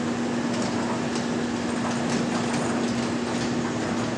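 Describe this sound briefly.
Steady hum of assembly-line machinery.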